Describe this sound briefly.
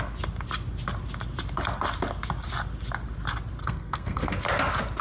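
Slime mixture of glue, shaving cream, soap and baby powder being mixed in a plastic bowl.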